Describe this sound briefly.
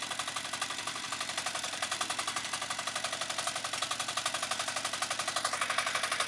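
Motocultor (two-wheel walking tractor) engine running steadily while the machine drives, its exhaust beats rapid and even like a rattle of shots.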